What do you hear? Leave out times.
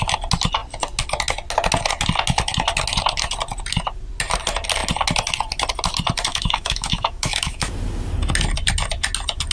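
Typing on a Durgod Hades 68 aluminium 65% mechanical keyboard fitted with Cherry MX Silent Red linear switches, which are dampened, and thin ABS keycaps.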